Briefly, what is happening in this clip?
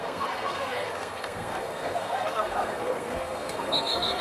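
Football crowd in the stands cheering and shouting, many voices at once.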